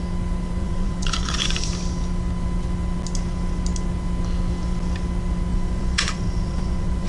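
Computer keyboard and mouse clicks: a short flurry of key presses about a second in, then a few single clicks, the sharpest one late on, over a steady low hum.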